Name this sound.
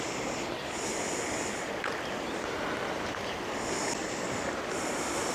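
river water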